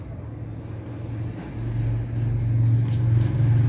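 A low, steady background rumble that swells about halfway through, with a faint click or two shortly before the end.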